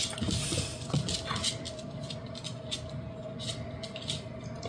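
A golden retriever and a small dog playing on a laminate floor: faint clicks and patter of claws and paws, with a short low thump about a second in, then fainter scattered ticks.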